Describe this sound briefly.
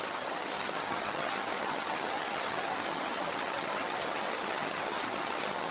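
Heavy rain falling steadily: a dense, even hiss with many separate drops ticking through it.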